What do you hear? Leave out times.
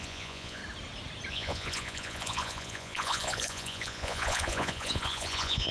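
Outdoor ambience with birds calling, broken by scattered short knocks and rustles.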